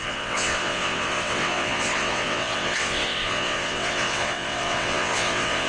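Wooden spatula stirring spaghetti through a creamy sauce in a large metal pan, with a few sharp clicks of the spatula against the pan, the loudest about two and a half seconds in, over a steady hiss.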